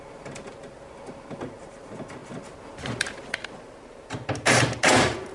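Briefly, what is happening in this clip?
Hands working on the parts of an opened condenser tumble dryer.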